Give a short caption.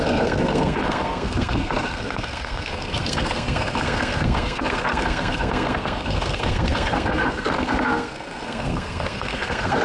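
Transition Sentinel full-suspension mountain bike riding fast down a dirt forest trail: tyres rolling over dirt and roots with constant rattles and knocks from the bike, and wind buffeting the camera's microphone.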